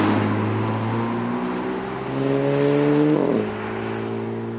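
Porsche Panamera 4 E-Hybrid Sport Turismo's twin-turbo V6 accelerating. The engine note first fades as the car pulls away, then climbs in pitch and drops sharply about three and a half seconds in at an upshift, settling into a steady drone.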